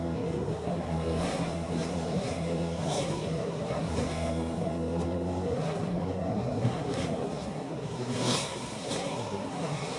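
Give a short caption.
Car engine and tyre noise from inside the cabin while driving through town traffic, a steady low hum with a few short clicks and knocks along the way.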